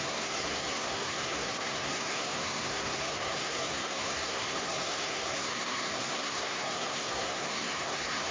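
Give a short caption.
Small waterfall cascading over mossy rocks into a shallow stream: a steady rush of falling water.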